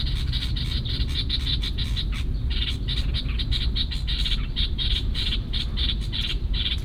Huxi Township, Penghu County - Birds singing
In the parking lot of the beach, Birds singing